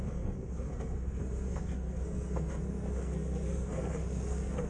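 Outboard motor running steadily as a small aluminium boat travels across open water, with wind rushing over the microphone.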